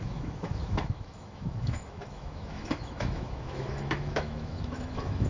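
Skateboard wheels rolling over pavement, a rough rumble with sharp clicks as they cross cracks and joints. A low steady hum joins about three and a half seconds in.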